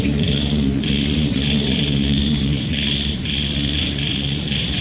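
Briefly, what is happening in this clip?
Low, distant rumble of an Airbus A320-216's CFM56 jet engines slowly fading as the aircraft moves away after its flyover.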